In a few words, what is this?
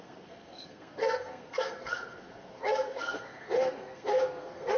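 dog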